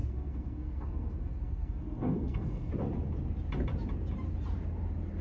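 Heavy diesel trucks rolling off a ferry onto a steel ramp and grated dock: a steady low engine rumble, with several loud metallic clanks from about one and a half seconds in as wheels cross the ramp plates and grating.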